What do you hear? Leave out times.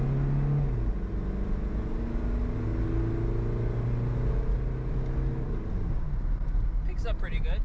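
Mazda Bongo Friendee's diesel engine, heard from inside the cab, accelerating hard from low speed.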